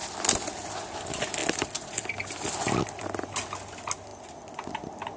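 Footsteps crunching through dry leaf litter and twigs on a forest floor, with irregular snaps and crackles as the walker moves along.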